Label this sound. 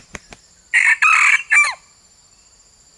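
junglefowl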